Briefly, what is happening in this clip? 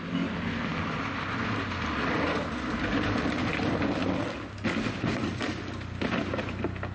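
Rally car engine running as the hatchback slides sideways on loose gravel, stones and tyres hissing.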